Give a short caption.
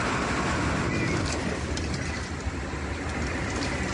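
Typhoon-force wind and heavy rain.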